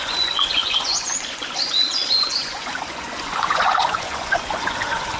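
Stream water trickling and sloshing as a cloth Millbank filter bag is dunked and soaked in a shallow spring-fed hollow, soaked so that it will filter, with a louder splash about halfway through as the bag is worked in the water. A bird chirps faintly in the first half.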